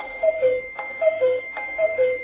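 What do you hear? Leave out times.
German Black Forest cuckoo clock striking the hour.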